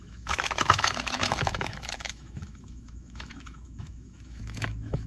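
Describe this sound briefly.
Small clicks, crunches and scrapes from live crabs being handled and tied up with string against a wooden boat.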